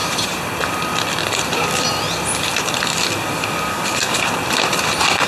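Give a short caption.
A foil seasoning packet crinkling as it is handled and emptied into a steel canteen cup of hot water.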